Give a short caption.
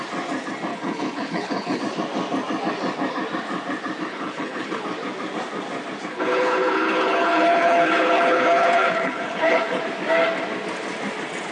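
Lionel O-gauge model trains running on the layout track with a steady rhythmic clatter.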